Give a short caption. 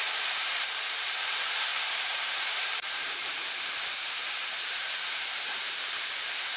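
High-speed engraving spindle running while a pointed cutter marks graduation lines in metal.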